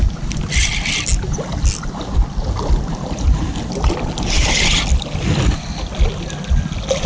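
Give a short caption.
Wind buffeting the microphone and small waves lapping against a rocky shoreline, a steady low rumble with frequent soft thumps.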